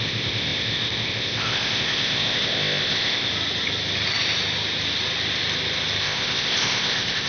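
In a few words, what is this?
insects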